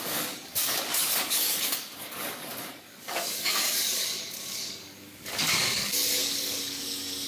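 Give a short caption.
Pneumatic reinforcing-mesh welding machine running, its air cylinders knocking and hissing irregularly as it welds steel rebar mesh.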